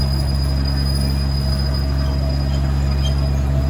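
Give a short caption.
Miniature park train locomotive running steadily along its track, a constant low drone from its drive.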